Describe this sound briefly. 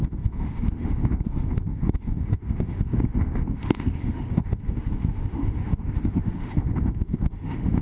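Wind buffeting a boat-mounted camera's microphone while a sailing dinghy's hull slaps through choppy water: a steady low rumble broken by frequent knocks, with a few sharper knocks.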